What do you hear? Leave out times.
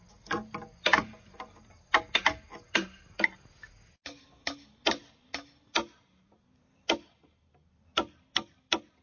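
Repeated sharp blows of a hand tool striking wood, as in hammering or chopping timber for a house frame.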